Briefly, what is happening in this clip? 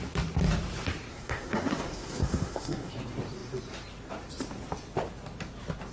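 Irregular knocks, taps and clicks of equipment being handled near a lectern microphone.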